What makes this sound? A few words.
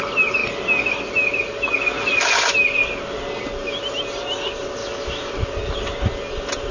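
camera shutter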